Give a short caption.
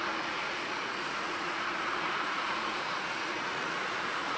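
Boeing 787's GE GEnx turbofans at idle thrust as the airliner taxis in after landing: a steady jet whine and rush, with a low steady tone that fades in and out several times.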